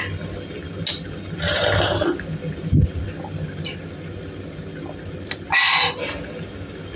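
Someone sipping a thick blended cucumber juice from a glass: a few short slurps and a swallow, with small clicks in between and quiet pauses; the loudest slurp comes about two-thirds of the way through.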